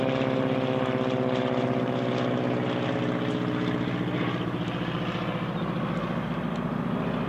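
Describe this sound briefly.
North American T-6 Texan's nine-cylinder radial engine and propeller droning as the plane passes overhead, its pitch sliding gradually lower as it flies away.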